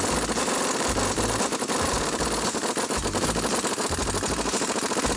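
Ingersoll Rand Titanium air impact wrench hammering steadily as it breaks loose and runs out the rear control arm bolts, after a brief stop near the start.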